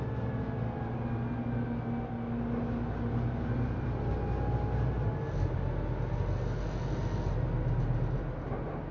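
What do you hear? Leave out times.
Scania Citywide LF articulated city bus driving.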